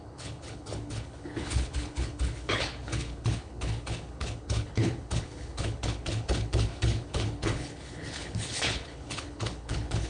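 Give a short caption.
Crumpled plastic bag dabbing paint onto a thin wooden windmill cutout lying on a tabletop: rapid, irregular taps.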